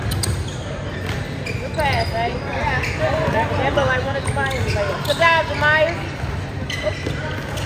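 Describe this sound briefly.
Basketball being dribbled on a hardwood gym floor during live play, with players and spectators calling out, all echoing in a large gym.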